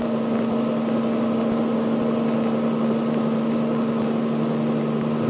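A steady mechanical drone: an even hum with several held tones over a light hiss. It drops to a lower hum right at the end.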